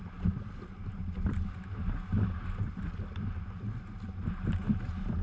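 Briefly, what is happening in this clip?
Strong wind buffeting the microphone in a low, uneven rumble, with choppy water slapping around a kayak.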